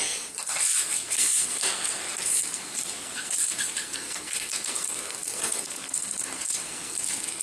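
Thin plastic bags rustling and crinkling in irregular crackles as small liquid-filled bags are handled and knotted shut.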